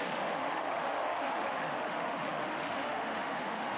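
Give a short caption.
Space Shuttle lifting off.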